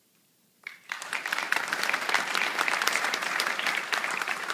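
Audience applauding at the end of a talk: after a near-silent first second, many people start clapping together and keep up a steady round of applause.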